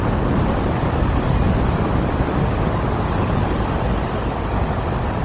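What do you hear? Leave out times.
Strong wind gusting across an outdoor nest-cam microphone.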